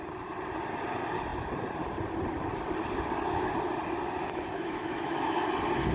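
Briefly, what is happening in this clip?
Jet airliner engines running.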